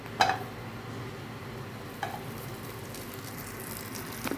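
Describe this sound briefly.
A few knocks of a wooden spoon against a stainless steel pot while fat heats.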